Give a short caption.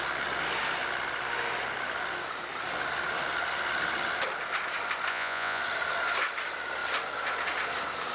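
Heavy machinery running steadily: a wheel loader's diesel engine working, with a continuous wavering whine over a low rumble.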